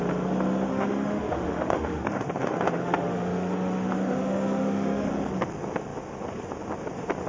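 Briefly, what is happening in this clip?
1969 Plymouth Road Runner's bored-out 440 V8 heard from inside the cabin while driving.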